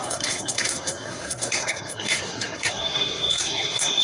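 Knife chopping soft roasted, peeled brinjal (eggplant) on a stainless steel plate: irregular sharp taps of the blade against the steel, several a second.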